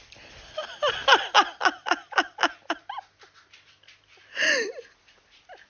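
Laughter: a quick run of about ten short 'ha' notes, each falling in pitch, about four or five a second, then a single louder, harsher cry near the end.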